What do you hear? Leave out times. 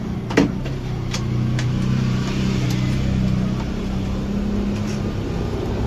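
Hand tools knocking and clicking against a melamine cabinet while edge banding is applied.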